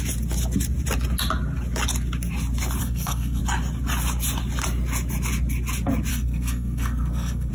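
Tarot cards being flipped through by hand: soft slides and light, irregular ticks of cards against each other.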